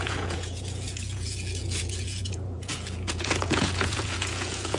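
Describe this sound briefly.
Reformed gym chalk being crushed and crumbled by hand in a plastic tub: gritty crunching with sharp snaps as pieces break.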